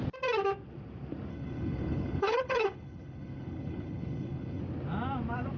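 Dumper truck's horn sounding in three short loud blasts, heard from inside the cab over the steady engine rumble: one falling in pitch just after the start, then two quick ones about two and a half seconds in, each rising and falling in pitch.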